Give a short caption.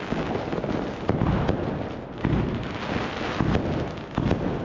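Massed fireworks and firecrackers going off continuously, a dense barrage of overlapping bangs and crackles with no pause.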